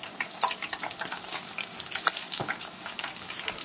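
Battered cheese dogs deep-frying in a pot of hot oil: a steady sizzle with many small crackles and pops, one sharper pop a little past two seconds in.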